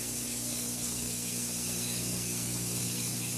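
Steady hiss with a low, even hum beneath it: the background noise of an old off-air recording of a TV broadcast, with no voice or effect sounding.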